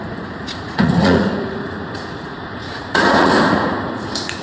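Metal lid of an arc welding transformer's case being lifted off and set aside: a softer knock about half a second in, then two sudden clanks, each dying away over about a second.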